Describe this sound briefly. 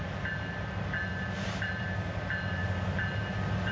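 Union Pacific diesel locomotives running and moving slowly past.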